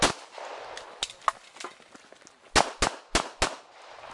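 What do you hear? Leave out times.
Handgun shots fired at close range, sharp and loud.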